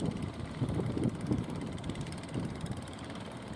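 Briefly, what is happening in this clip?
Engine of an outrigger fishing boat running as it comes in toward the shore, mixed with wind buffeting the microphone in irregular gusts.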